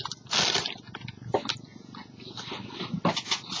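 A few brief rustles and light knocks from a clear plastic bag of paint bottles being handled and set down on a table, the loudest about half a second in, with smaller clicks near the end.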